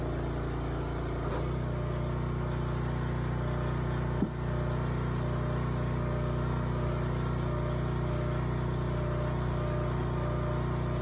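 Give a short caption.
Small gas engine of a hydraulic log splitter running steadily.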